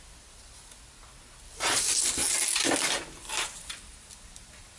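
A soft sewing tape measure and a sheet of paper being handled on a tabletop: rustling and sliding for about a second and a half, about two seconds in, with a few light ticks and one more light tap shortly after.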